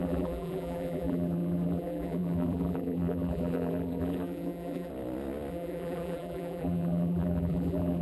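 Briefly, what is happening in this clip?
Motocross bike engine heard close from on board, revving hard up and down without a break as the rider accelerates, shifts and rolls off for corners.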